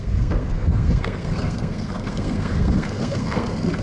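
Wind buffeting the microphone over water moving against the hull of a drifting boat, with a few faint ticks.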